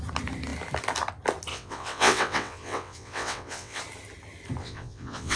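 Plastic wrapper of a crab stick crinkling as it is handled and peeled open by hand, with a dull knock near the end.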